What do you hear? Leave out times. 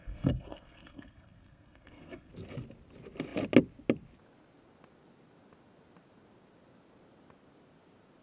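Handling a landed brook trout in a landing net on a canoe floor.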